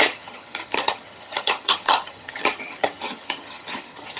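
Fingernails picking and scratching at a security-seal sticker on a cardboard box: a dozen or so short, dry scrapes and taps at irregular intervals.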